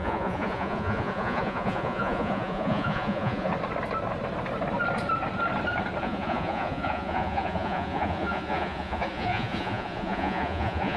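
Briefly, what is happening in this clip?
Caterpillar 312D crawler excavator travelling on steel tracks over concrete: its diesel engine runs steadily under the constant clatter of the track links, with short high squeaks now and then.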